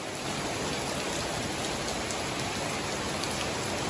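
Heavy pouring rain falling steadily on a garden.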